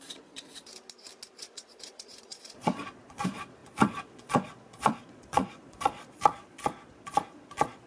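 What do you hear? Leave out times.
Kitchen prep: quick scraping strokes of a vegetable peeler on potatoes, a brief loud rush of noise.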